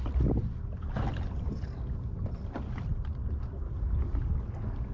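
Wind buffeting the microphone as a steady, uneven rumble, with a few short knocks and rustles of handling.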